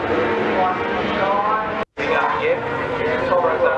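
600cc racing motorcycle engines revving as the bikes lean through a corner, several rising pitches overlapping. The sound cuts out for a moment about two seconds in, then the engines pick up again.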